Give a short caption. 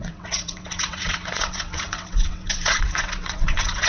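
Crinkling of a trading-card pack wrapper as baseball card packs and cards are handled.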